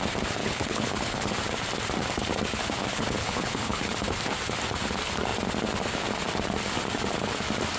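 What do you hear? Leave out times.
Heavy rain falling steadily on stone slabs and forest leaves: a dense, even hiss of drops that does not let up.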